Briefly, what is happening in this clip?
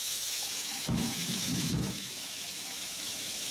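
Squid pieces and garlic sizzling in a hot frying pan.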